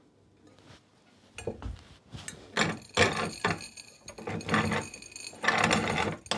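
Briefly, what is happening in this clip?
Cast iron hand-cranked grain mill being adjusted and turned in short goes, giving metal clinks, knocks and scrapes.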